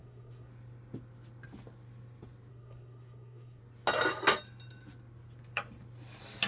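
Metal spoon and stainless steel saucepan clattering, with two loud hits about halfway through, then the spoon clinking and scraping against the pot as tomato sauce is stirred near the end. A low steady hum runs underneath.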